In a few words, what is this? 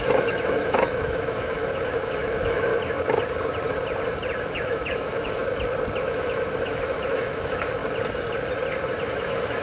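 pelican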